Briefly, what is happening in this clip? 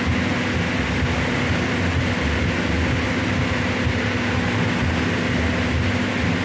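Air-resistance rowing machine's flywheel fan whirring steadily under a light hum.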